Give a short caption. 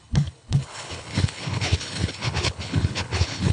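Gloved fingers tapping and touching close to the microphone: quick scattered taps.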